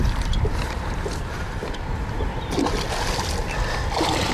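A hooked muskie splashing and swirling at the water's surface beside a small boat during the fight, in several short splashes over the last couple of seconds. Wind rumbles on the microphone.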